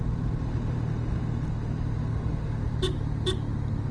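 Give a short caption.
A Yamaha FZS V3's single-cylinder engine running steadily while riding.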